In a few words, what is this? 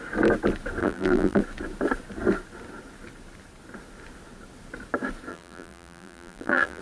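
kayak hull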